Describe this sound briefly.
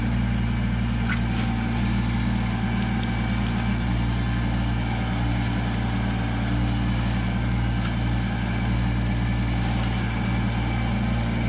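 Kubota LX2610 compact tractor's three-cylinder diesel engine running at a steady, even speed while the front-loader grapple picks up and lifts three logs.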